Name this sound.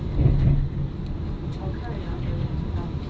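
train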